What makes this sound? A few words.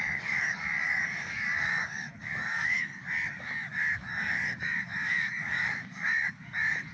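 crow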